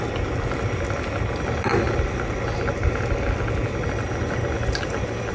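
Glass pot of water and diced aloe vera at a rolling boil, a faint steady bubbling, while foam is skimmed off with a plastic ladle. One sharp knock about two seconds in, the ladle striking the pot, and a fainter tick near the end.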